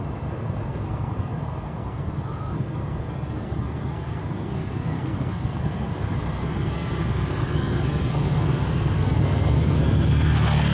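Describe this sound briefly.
Road traffic: a steady motor-vehicle hum.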